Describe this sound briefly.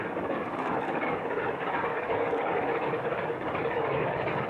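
Streamlined LNER A4-class steam locomotive working hard at the head of a passenger train: a steady rush of exhaust beats and rolling-stock noise that grows slowly louder.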